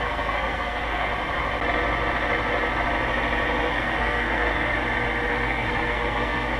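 KitchenAid stand mixer's motor running steadily, driving its pasta cutter attachment as a sheet of dough is fed through and cut into noodle strips. The motor gives an even whir that holds the same pitch throughout.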